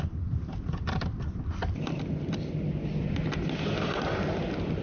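Small clicks and scrapes of hands working a Torx screw out of a plastic interior trim panel, over a steady low rumble.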